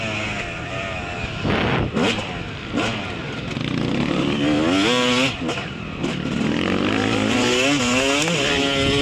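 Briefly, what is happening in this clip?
Motocross bike engine heard up close from the bike itself, revving up and dropping back again and again as it is accelerated and shut off around a dirt track, with wind rushing over the microphone.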